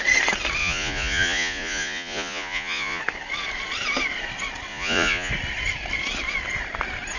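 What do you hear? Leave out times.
RGT 136100 V3 RC crawler's electric motor and gear drivetrain whining, the pitch rising and falling as the throttle is worked over the rocks.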